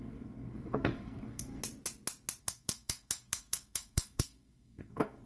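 A quick run of about fourteen sharp metallic taps, about five a second, from a Peterson Wafer Breaker punch being hammered into an American Lock padlock's keyway to punch through the anti-bypass blocking wafer. A duller knock comes about half a second in and another near the end.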